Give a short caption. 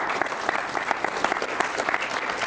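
Audience applauding: a dense, steady patter of many hands clapping that starts a moment in.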